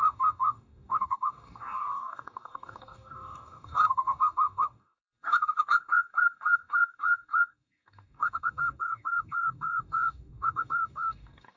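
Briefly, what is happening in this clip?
Zebra doves (perkutut) singing in full voice.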